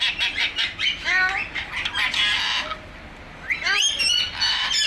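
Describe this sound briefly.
Indian ringneck and Alexandrine parakeets chattering and squawking: quick runs of short harsh notes and whistled chirps that slide up and down in pitch.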